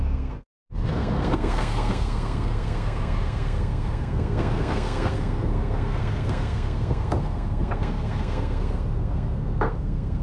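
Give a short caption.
Fishing boat's engine running steadily, with wind buffeting the microphone and the rush of waves on the open sea.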